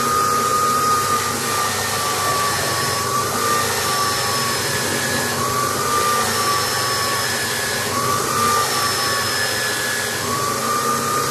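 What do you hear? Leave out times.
Electric drill driving a sanding disc, its motor running steadily with a high whine.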